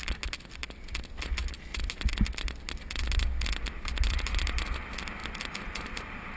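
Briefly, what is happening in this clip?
Mountain bike rolling down a dirt singletrack: tyres crunching and scraping over the dirt, with the bike frame rattling and knocking on every bump over a constant low rumble.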